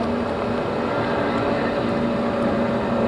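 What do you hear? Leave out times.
Outdoor street noise with a motor vehicle's engine running nearby.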